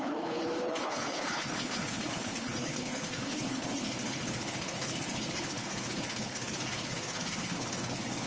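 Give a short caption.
Kohler Command V-twin engine running just after a carburetor rebuild.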